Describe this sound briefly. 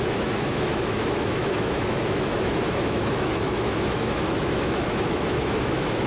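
Steady rush of wind and engine noise in the cargo hold of a C-130 four-engine turboprop transport flying with its rear ramp open, even and unchanging throughout.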